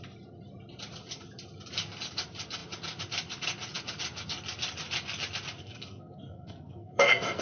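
Rapid rustling and scraping, several strokes a second for a few seconds, as powdered sinigang mix is added from its sachet to the pot of soup, then a brief louder clink near the end.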